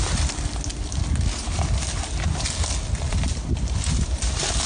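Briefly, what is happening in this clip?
A small dog's claws clicking and scraping on tree bark as it walks and clambers along a branch, in irregular taps and scratches over a low rumble.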